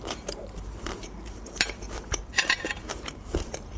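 Metal fork clinking and scraping against a ceramic plate of cabbage salad, with a denser clatter of clicks a little past halfway, along with chewing.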